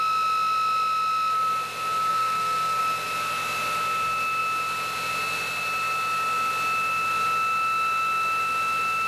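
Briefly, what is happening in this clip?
Prototype ReGenX generator test rig, an electric prime-mover motor spinning the generator at high speed, giving a steady high-pitched whine.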